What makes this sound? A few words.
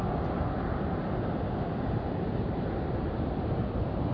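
rushing noise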